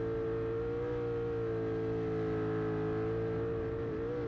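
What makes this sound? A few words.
boat engine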